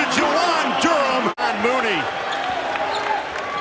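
Basketball game court sound in an arena: a basketball bouncing on the hardwood over crowd chatter. An abrupt edit cut about one and a half seconds in.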